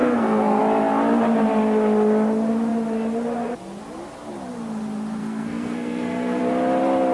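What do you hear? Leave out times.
Rally car engine at high revs under hard driving.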